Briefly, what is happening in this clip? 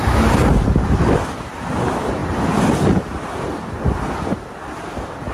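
A Long Island Rail Road electric multiple-unit train passing close along the platform, its wheels clattering over the rail joints.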